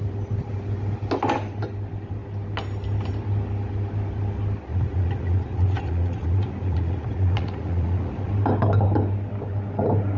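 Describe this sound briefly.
Metal parts of a car alternator clinking and knocking as it is dismantled by hand on a workbench, opened up to find what is faulty. Scattered sharp taps sound at irregular intervals over a steady low hum.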